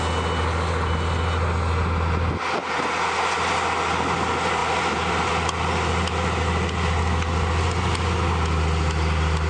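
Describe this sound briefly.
Heavy diesel engines running with a steady low drone.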